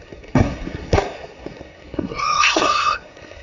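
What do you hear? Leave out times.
New Year's fireworks going off: a few sharp bangs.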